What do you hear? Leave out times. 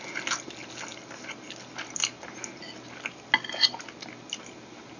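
A person eating fried rice with a metal spoon: chewing.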